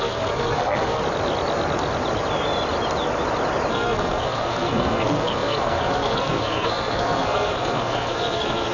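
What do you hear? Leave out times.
Small birds chirping continuously over an open field.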